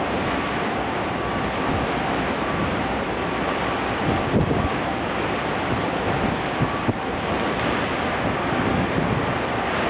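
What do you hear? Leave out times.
Wind buffeting the microphone over the wash of choppy sea along a moving ship, a steady rushing noise with small gusts, and a faint steady hum underneath.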